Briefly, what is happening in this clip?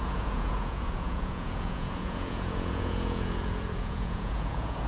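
Traffic on a wet city street: a steady wash of tyre and engine noise.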